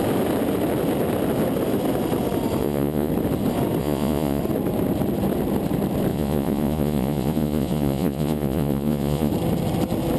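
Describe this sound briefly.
Suzuki GSX-R 1000 inline-four sportbike at speed, heard onboard with loud, steady wind rush on the microphone.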